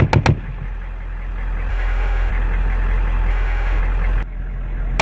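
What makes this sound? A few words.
machine gun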